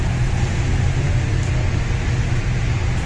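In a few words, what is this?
water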